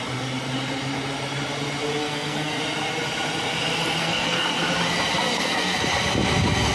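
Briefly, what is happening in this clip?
Thameslink Class 700 electric multiple unit pulling away from the platform, its traction motors humming with a higher whine building as it gathers speed.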